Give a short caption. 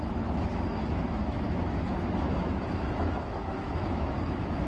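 Vande Bharat Express electric multiple-unit train passing close by at speed.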